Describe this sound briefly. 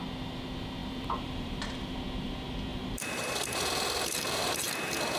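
A few light metal clicks as a small precision drill chuck is fitted into a milling machine's chuck.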